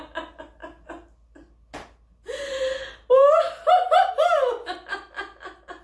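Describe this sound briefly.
A woman laughing in a laughter-yoga exercise.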